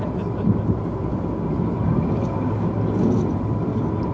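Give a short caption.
BR Class 14 diesel-hydraulic shunter's Paxman Ventura engine running steadily at low revs: a low hum with a thin, steady whine above it.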